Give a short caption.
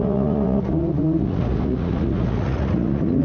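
Side-by-side UTV engine heard on board, loud.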